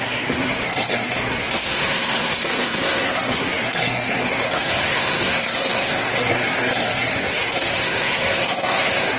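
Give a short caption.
Pneumatic preprocessor machine cycling.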